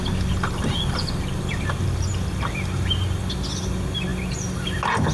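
Light clicks and rubbing of a hand turning plastic bolts on a car's taillight housing, with a louder clatter of handling about five seconds in. Faint bird chirps and a steady low hum sit underneath.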